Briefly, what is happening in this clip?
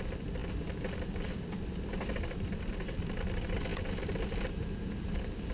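Cockpit noise of a Boeing 747 on its takeoff roll: the engines at takeoff thrust and the landing gear rumbling over the runway, a loud steady rumble with light irregular knocks.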